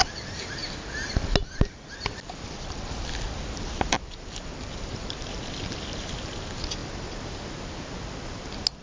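Steady outdoor background at a pond with a few faint chirps, broken by sharp clicks and knocks, the loudest two close together about one and a half seconds in, with single ones near the start, about four seconds in and near the end.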